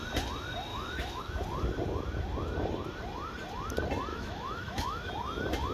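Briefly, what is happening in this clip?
LHB passenger coaches of an express train rolling slowly past, a low rumble with wheel clicks over the rail joints.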